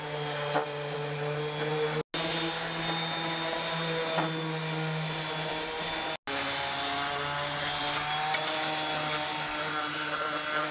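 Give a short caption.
Electric sander running steadily, its pad rubbing across the ridged surface of a 3D-printed recycled carbon-fibre ABS longboard deck to smooth the printing lines.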